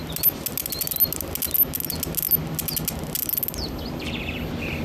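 Tube TV's flyback making high voltage: irregular sharp crackling of a high-voltage spark for about four seconds, stopping near the end, over the thin, steady, very high-pitched whine of the horizontal output running at the horizontal frequency. The spark and whine are the sign that the flyback is working.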